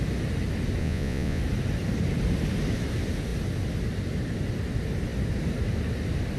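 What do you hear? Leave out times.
Steady wind rumbling on the microphone, over the continuous wash of surf.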